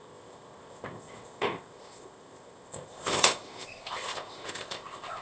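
A few short knocks, a louder clatter about three and a half seconds in, then light rattling, like a door or latch being handled.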